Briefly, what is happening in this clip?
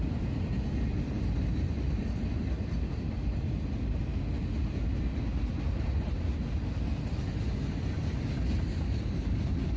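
Freight cars of a mixed manifest train, boxcars and tank cars, rolling past: a steady rumble of steel wheels on the rails.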